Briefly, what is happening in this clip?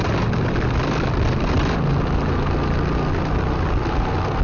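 Motorcycle engine running steadily at road speed, mixed with loud wind rushing over the bike-mounted microphone.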